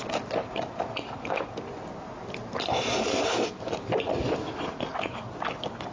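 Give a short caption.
Close-miked wet chewing and lip-smacking of sauce-glazed eel and rice noodles: a fast run of small sticky clicks.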